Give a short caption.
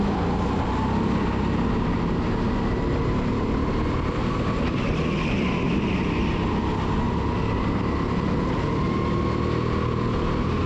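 A 270cc single-cylinder four-stroke rental kart engine running hard through a lap, its pitch rising and falling as the throttle opens on the straights and eases through the corners.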